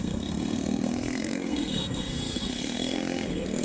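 Motorcycle engine running while riding through traffic, its pitch rising and easing off with the throttle.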